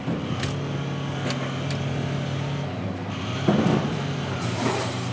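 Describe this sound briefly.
Scrap sheet metal clanking and scraping as a panel with a mesh grille is worked loose and lifted in a ute's tray.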